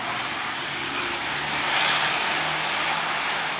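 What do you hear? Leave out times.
Tour buses driving past on a road.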